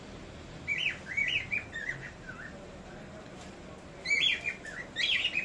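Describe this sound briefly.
Small pet parrots chirping.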